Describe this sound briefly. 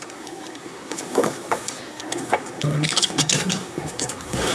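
Origami paper being folded and creased by hand.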